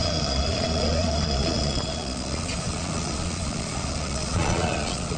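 Stationary C11 steam tank locomotive letting off steam with a steady hiss, with faint crowd voices.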